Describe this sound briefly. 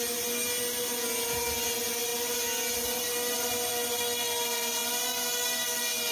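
JJRC M02 RC jet's twin electric motors and propellers whining steadily as it hangs nose-up in a hover, the pitch wavering slightly with the throttle.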